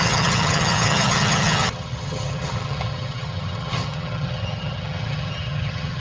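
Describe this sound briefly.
Farm tractor engine running steadily under plowing load.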